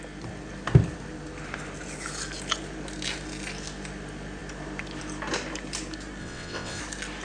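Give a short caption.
Kitchen handling sounds around a plastic blender jug of cut fruit.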